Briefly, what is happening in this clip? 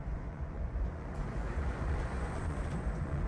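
Volvo 9600 coach moving at highway speed, heard from the driver's cab: a steady low engine and road rumble.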